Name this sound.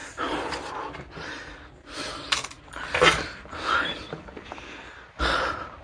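breathing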